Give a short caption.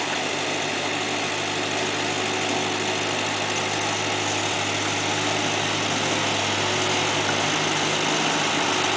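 A 1940s Ford tractor's four-cylinder engine running at a steady low speed. It grows slowly louder as the tractor draws near and pulls up close.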